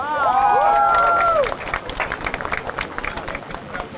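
A small crowd cheering, several voices whooping with rising-and-falling pitch for about the first second and a half, then scattered clapping.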